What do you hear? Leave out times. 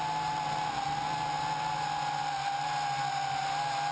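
RC quadcopter's electric motors and propellers whining loudly, heard up close from a camera mounted just under the rotors.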